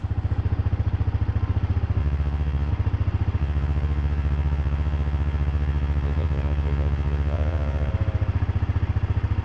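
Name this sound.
engine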